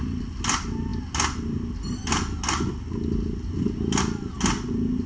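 Mother cat purring steadily while nursing her kittens, a low continuous rumble, with about seven short rasping sounds scattered over it.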